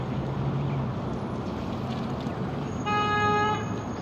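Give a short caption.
Road traffic at a city intersection: engines running and vehicles passing.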